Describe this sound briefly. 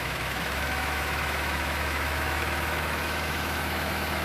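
Mahindra 475 DI tractor's four-cylinder diesel engine running steadily.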